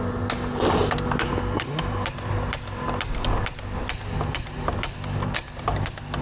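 Sharp metallic clicks, about two a second, from a hand tool being worked on a glow plug that is seized in a diesel engine's cylinder head.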